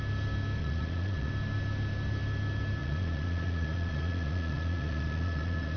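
Helicopter in flight heard from inside the cabin: loud, steady rotor and engine noise with a deep hum and a steady high whine.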